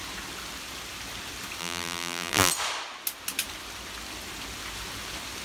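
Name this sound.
revolver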